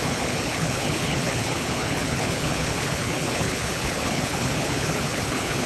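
Steady rush of a small waterfall: a stream cascading as white water down a rocky chute, splashing over the rocks.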